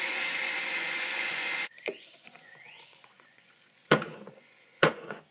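Countertop blender running on a fruit smoothie for about two seconds, then cutting off suddenly. Two sharp knocks follow near the end, about a second apart.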